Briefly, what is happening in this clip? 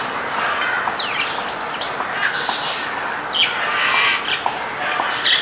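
Common myna calling: a string of short, high, sliding chirps and whistles.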